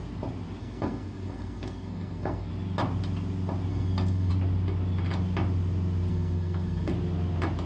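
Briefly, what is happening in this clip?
A screwdriver tightening the screws of a dryer cord's metal strain-relief clamp against the dryer's sheet-metal back panel: a string of irregular sharp metal clicks and taps.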